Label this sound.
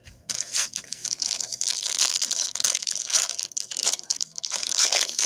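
card pack wrapper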